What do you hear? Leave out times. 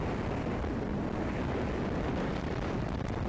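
Heavy wind buffeting the microphone over the steady drone of a Ford F-450's 7.3-litre Power Stroke V8 turbo-diesel running flat out near its 3,300 rpm maximum in fifth gear.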